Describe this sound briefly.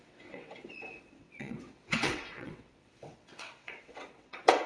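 Footsteps on a hardwood floor with scattered creaks and knocks, including a few short squeaks.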